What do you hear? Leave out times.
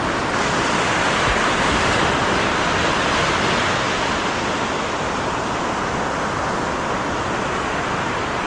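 Steady road and wind noise of a moving car.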